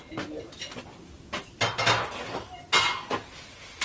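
Clinks and knocks of hard objects being handled, with two louder clattering scrapes about two and three seconds in.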